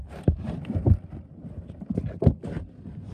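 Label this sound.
footsteps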